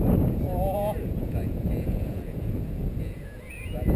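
Wind buffeting the microphone as a steady low rumble, with a short wavering call about a second in and a few brief high chirps near the end.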